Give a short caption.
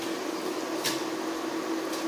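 Steel pot of water boiling on an electric cooktop: a steady electric hum under a soft bubbling hiss, with a few faint pops from the bubbles.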